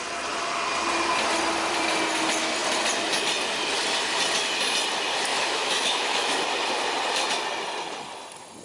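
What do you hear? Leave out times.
Two SNCF BB 67400 diesel locomotives with Pielstick engines, working in multiple, hauling Corail coaches past: loud engine and wheel noise.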